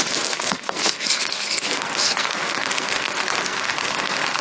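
Rain pattering on the roof of a Backcountry 280 shelter tent: a dense, steady crackle of raindrops on the fabric, the 'tadak-tadak' patter of rain on a tent. A single sharp click stands out about a second in.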